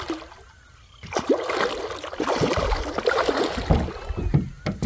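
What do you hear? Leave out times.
Water splashing and sloshing in irregular bursts around a small boat as a hooked dorado is fought close by.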